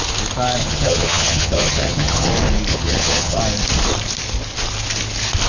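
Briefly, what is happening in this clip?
Footsteps crunching through dry leaf litter as several people walk, in an irregular run of crackles and scuffs, with faint low talk now and then.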